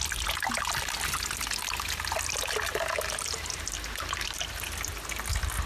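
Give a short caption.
A thick curd-and-spice marinade is poured from a steel bowl onto a whole raw lamb in a wide aluminium pan, landing in irregular wet plops and splatters.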